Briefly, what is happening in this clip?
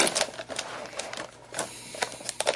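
Plastic wrapping around a motherboard rustling and crinkling as it is pulled back by hand.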